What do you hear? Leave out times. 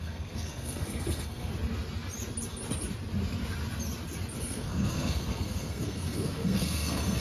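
Norfolk Southern coal train's gondola cars rolling past close by: a steady loud rumble and rattle of steel wheels on the rails.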